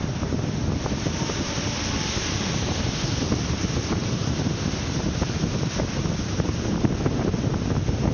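Wind buffeting the microphone of a helmet-mounted camera on a moving bicycle: a steady, rough rush of noise, heaviest in the low rumble, with no break.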